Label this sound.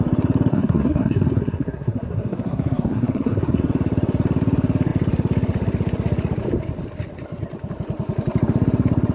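motorcycle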